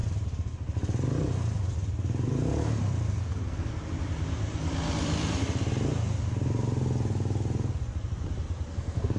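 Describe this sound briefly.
Motorcycle engine running under way as the bike rides along a road, its pitch shifting as it accelerates and changes gear.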